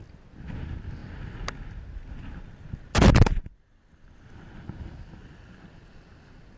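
Steady wind and surf noise on the microphone. A single sharp click comes about one and a half seconds in, and a loud, brief burst of noise under half a second long comes about three seconds in.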